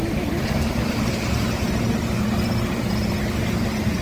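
Motorboat engines running steadily, a low even drone.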